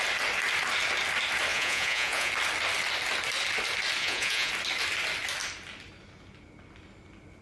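Ice cubes rattling inside a plastic cocktail shaker shaken hard, a dense fast clatter that stops about five and a half seconds in.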